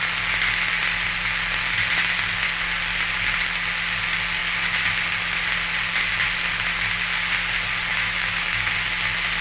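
Steady static-like hiss, strongest in the upper middle range, with a faint crackle running through it and a low hum beneath. It cuts in abruptly, louder than the noise before it.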